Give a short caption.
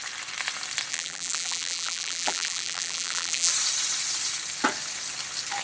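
Pieces of katla fish sizzling steadily as they fry in hot oil in an aluminium kadai, with a few sharp taps of a metal spatula against the pan.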